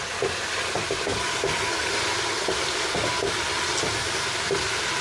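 Coconut milk, cooked down until its oil has separated, sizzling and frying in a metal pan, while a wooden spatula scrapes and taps the pan about twice a second as it is stirred. This is the stage where latik, the toasted coconut curds, starts to form.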